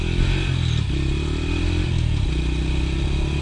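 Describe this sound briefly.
Honda TRX90 ATV's small single-cylinder four-stroke engine running under way, its pitch rising and falling as the throttle opens and closes.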